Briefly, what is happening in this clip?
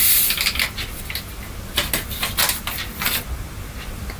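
A small paper sachet of vanilla sugar rustling and crinkling as it is handled and emptied into a plastic mixing bowl. It comes as short scattered rustles and light clicks.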